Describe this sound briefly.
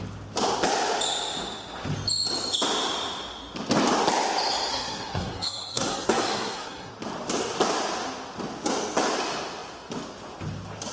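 Squash rally.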